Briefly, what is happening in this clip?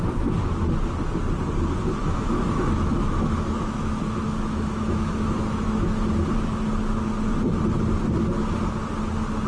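Running noise of a Kobe Port Liner rubber-tyred automated guideway train at speed: a steady rumble of tyres on the guideway with a constant low hum.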